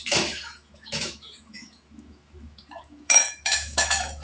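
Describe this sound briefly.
Water sloshing as hands work in a stainless steel basin.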